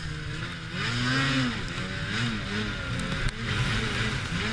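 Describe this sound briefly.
Lynx Rave RE 850 E-TEC snowmobile's two-stroke twin engine under way, its pitch rising and falling over and over as the throttle is opened and eased off, with a steady rush of noise underneath.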